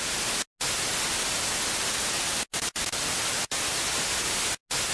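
Steady static hiss, strongest in the treble, that cuts out to silence for an instant about five times.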